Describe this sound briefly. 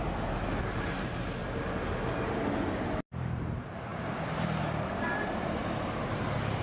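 Coach buses and other highway traffic driving past at speed.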